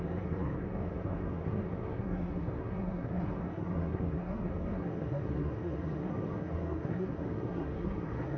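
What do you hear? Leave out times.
Steady drone of ship engine-room machinery, a continuous low hum made of several steady tones, heard from inside the main engine's scavenge air receiver.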